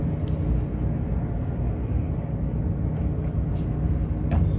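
Water from a garden hose spraying onto a planter of flowers and soil, stopping about a second in. After that a steady low background hum remains, with a few faint knocks near the end.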